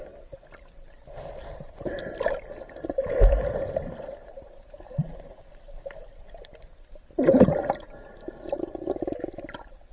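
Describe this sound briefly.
Muffled underwater sloshing and gurgling picked up by a waterproof action camera held below the surface.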